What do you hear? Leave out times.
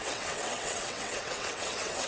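Electric hand mixer running steadily, its twin beaters whisking egg whites and sugar in a glass bowl.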